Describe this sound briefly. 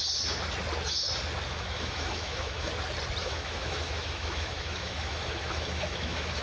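Small rocky creek running, a steady trickling wash over a low steady rumble.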